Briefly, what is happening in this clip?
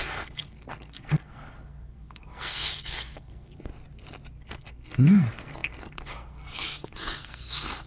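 Close-miked eating of fried instant noodles (Indomie mi goreng): noodles slurped up from chopsticks in several long slurps, with wet chewing and crisp crunchy bites in between.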